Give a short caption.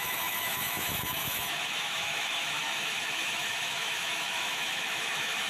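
Sawmill headrig saw running and cutting through a log fed on a rail carriage: a steady machine noise with a whine that stops and starts again several times as the cuts go through.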